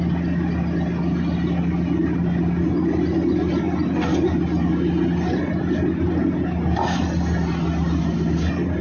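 Steady engine-driven drone of a hydraulic press-in sheet pile driver and its power unit running, holding one even pitch. A single sharp click stands out about seven seconds in.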